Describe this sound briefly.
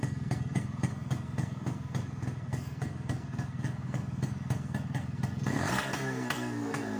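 Kawasaki HD3 motorcycle's two-stroke single-cylinder engine running steadily with a rapid, even beat.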